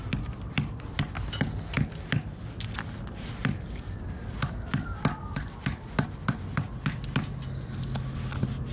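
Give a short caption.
Hammer striking a black-crusted lump on a wooden stump, cracking the crust off it.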